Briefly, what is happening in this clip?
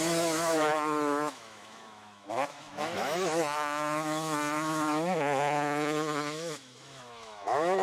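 2023 KTM 250 SX single-cylinder two-stroke engine revving hard on a dirt bike being ridden. Its pitch climbs and falls again and again as it winds out through the gears, with brief drops whenever the throttle is chopped.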